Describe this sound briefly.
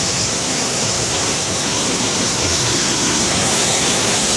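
Steady rushing of a small waterfall tumbling over rocks.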